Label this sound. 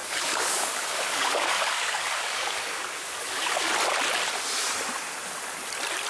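sea waves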